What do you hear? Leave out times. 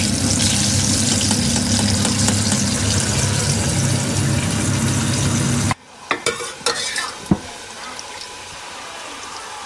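Hot oil sizzling and bubbling as food deep-fries in a saucepan, a loud, even hiss with a low hum underneath.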